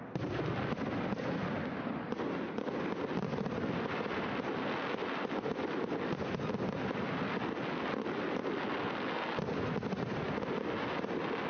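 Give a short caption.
Aerial fireworks display: shells bursting in loud bangs and dense crackling.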